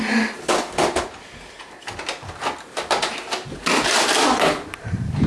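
Sharp plastic clicks and clatter from a toy Nerf blaster being worked, with a louder flurry of clicks about four seconds in.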